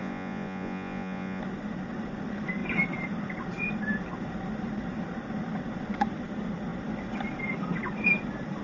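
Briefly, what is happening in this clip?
Radio New Zealand International's interval signal received on shortwave.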